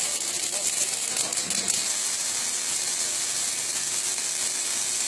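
Robotic arc welding on a steel plate: the welding arc gives a steady, even crackling hiss.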